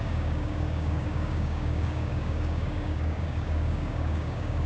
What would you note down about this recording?
The mototors of the ferryboats humming, the waves, and the clock strikes half past one.